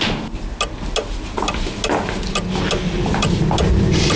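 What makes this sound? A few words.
clock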